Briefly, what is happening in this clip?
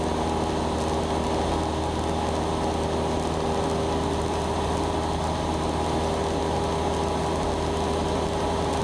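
Cessna 172's piston engine and propeller droning steadily at climb power, a constant low hum inside the cabin. A few short bursts of hiss like radio static break in.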